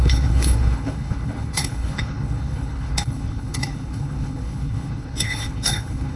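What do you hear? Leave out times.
Wooden chopsticks and a wooden spoon clicking against a glass mixing bowl while tossing shredded carrots in dressing.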